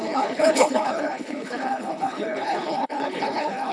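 Many people talking at once, the chatter of a large group standing together, with a sharp click a little under a second in.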